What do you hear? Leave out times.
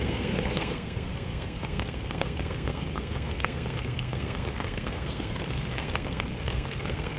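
Light rain: scattered single drops tapping and dripping over a soft, faint patter, with small high ticks among them.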